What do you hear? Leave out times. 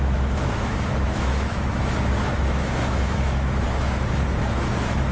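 Strong wind buffeting the microphone over rushing, splashing waves as a sailing yacht heels through choppy water, with a steady low hum underneath.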